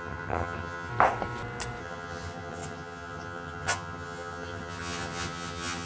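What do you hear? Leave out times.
Steady electrical hum of room tone.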